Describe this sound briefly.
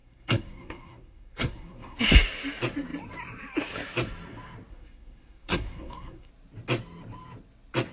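All-in-one printer printing a page.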